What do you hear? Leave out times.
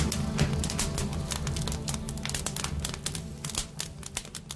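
Fire crackling with irregular pops and snaps, fading out along with the last low notes of a lounge track.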